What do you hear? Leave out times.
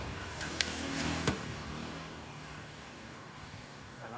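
Heavy knife chopping into a palm fruit's husk.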